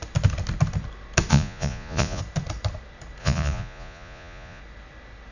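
Computer keyboard typing: a quick run of keystrokes that stops about four seconds in.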